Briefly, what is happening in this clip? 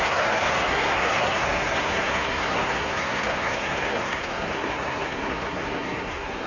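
Large arena crowd applauding.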